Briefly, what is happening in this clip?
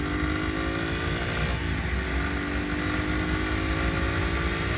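Small air-cooled single-cylinder four-stroke Yamaha dual-sport motorcycle engine heard on board.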